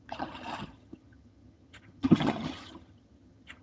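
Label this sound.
splash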